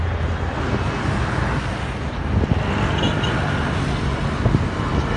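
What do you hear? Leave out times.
Continuous road-traffic noise from the seafront boulevard: a steady, even rumble with no single event standing out.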